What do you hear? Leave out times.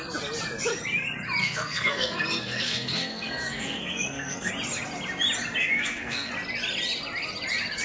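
Many caged white-rumped shamas singing against each other at once: a dense, unbroken tangle of quick whistled and chattering phrases.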